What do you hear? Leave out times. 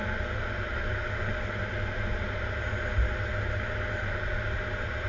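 Caterpillar 140M Series 2 motor grader's diesel engine running steadily under load, heard from inside the cab, with a few low thumps late on.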